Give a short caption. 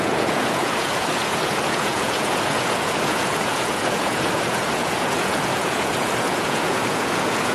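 Steady rush of running water, like a stream, without a break.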